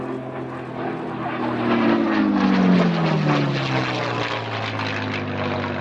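P-51D Mustang's Packard Merlin V-12 engine and propeller running at display power as the fighter passes overhead. The engine note swells and drops in pitch as it goes by, about one and a half to two and a half seconds in, then carries on at a steady lower note.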